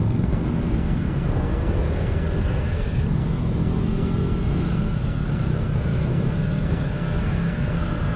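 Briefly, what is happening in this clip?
Yamaha Sniper 150 motorcycle under way at cruising speed. Its engine runs steadily under heavy wind rush on the microphone.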